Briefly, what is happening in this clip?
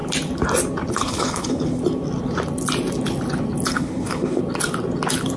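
Close-miked eating by hand: a person chewing soft fish and rice, with many small wet mouth clicks and smacks at irregular intervals. A faint steady hum lies underneath.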